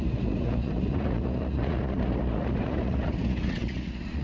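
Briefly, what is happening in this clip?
Wind rushing over the microphone with the engine and road noise of an open vehicle moving at speed, a dense steady rumble throughout.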